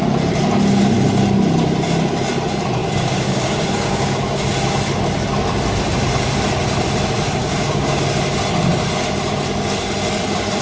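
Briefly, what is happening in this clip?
Foam generator for lightweight CLC brick making running steadily: a constant motor hum with an even hiss as air-driven foam is forced out of its outlet.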